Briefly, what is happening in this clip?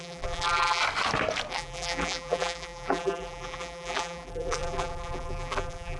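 Wooden pestle pounding dried red chilies and garlic into paste in a clay mortar.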